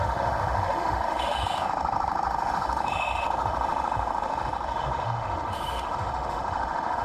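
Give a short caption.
Convoy siren blaring with a steady, barely wavering tone, over crowd voices and traffic rumble.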